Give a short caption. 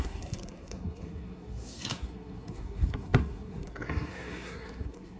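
Handling noise as a mesh fencing mask is moved about on a wooden table, with a few dull knocks and rustles.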